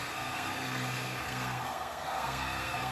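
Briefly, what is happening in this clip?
Electric fillet knife running steadily as its blades cut down along a crappie's backbone.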